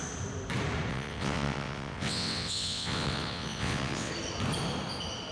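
Basketball bouncing on a hardwood court, dribbled about once a second, with short high squeaks of sneaker soles on the floor.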